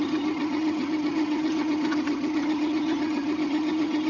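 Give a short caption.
Steady mechanical hum with one strong low tone, unchanging throughout, like a small electric motor running.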